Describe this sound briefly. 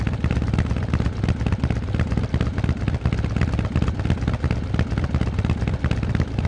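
Harley-Davidson Forty-Eight's air-cooled 1200 cc V-twin through Vance & Hines aftermarket exhausts, running at a steady engine speed. It makes a rapid, even train of deep exhaust pulses with no revving up or down.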